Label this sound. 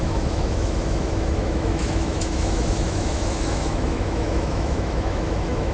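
steam locomotive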